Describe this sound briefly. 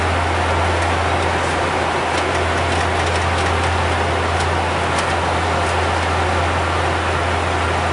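Steady cruise drone of the Bombardier Q400's two Pratt & Whitney PW150A turboprops and six-blade propellers, heard inside the cockpit: a strong, constant low propeller hum over an even rush of noise.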